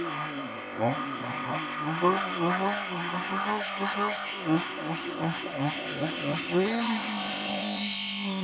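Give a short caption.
Two-stroke gas chainsaw.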